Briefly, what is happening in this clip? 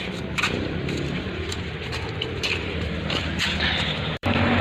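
Light, irregular clicks of a child's sandals slapping on a concrete path as she walks, over a low steady hum.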